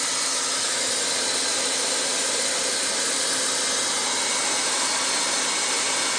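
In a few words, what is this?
heat gun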